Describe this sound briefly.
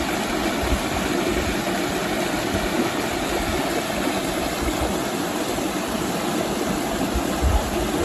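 Water rushing steadily over a small concrete dam's spillway and splashing down between rocks.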